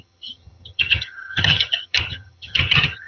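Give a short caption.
Typing on a computer keyboard: several quick runs of keystrokes with short pauses between them as a name is typed out.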